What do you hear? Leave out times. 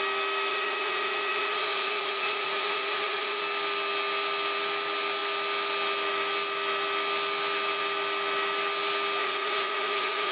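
Electric chainsaw with an Oregon PowerSharp chain, mounted in an Alaskan chainsaw mill, running under load as it rip-cuts lengthwise along a log: a steady motor whine over the noise of the chain cutting the wood.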